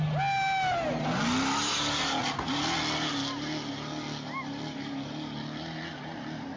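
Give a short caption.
A trophy-truck race engine runs hard as the truck speeds past on a dirt course.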